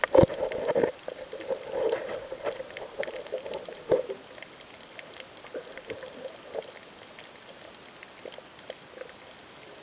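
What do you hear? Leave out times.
Underwater sound picked up by a snorkeler's camera: a faint crackle of tiny clicks over a low hiss.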